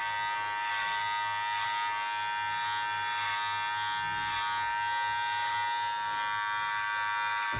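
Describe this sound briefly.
Electric hair clipper running steadily while trimming a beard to shape from the front, a constant buzz with a few faint knocks.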